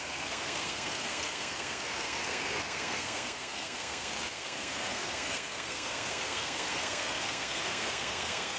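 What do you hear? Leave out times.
Heavy rain pouring steadily onto bare earth, puddles and leaves: a dense, even hiss.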